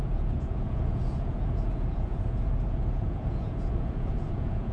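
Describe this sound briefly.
Steady road noise inside a car cruising at highway speed: tyre and engine rumble, heaviest in the low end, with a few faint clicks.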